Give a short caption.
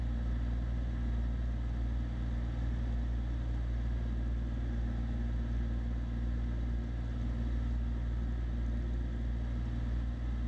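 Cessna TU-206D's turbocharged six-cylinder engine and propeller in flight, a steady low drone.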